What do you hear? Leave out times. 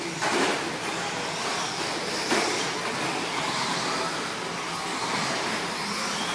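Radio-controlled 2wd short course trucks racing on a dirt track: a steady mix of high motor whine rising and falling with the throttle and tyres scrabbling on dirt.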